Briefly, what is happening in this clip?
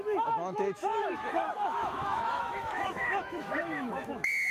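Several men shouting over one another in a rugby maul.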